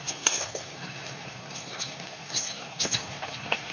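Baby macaque giving four very high, thin squeals, each rising then falling in pitch. The first and longest comes about half a second in; three shorter ones follow at under-a-second gaps.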